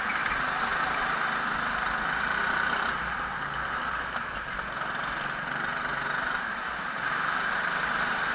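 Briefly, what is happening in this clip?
Go-kart engine running continuously at speed, heard from a camera mounted on the kart.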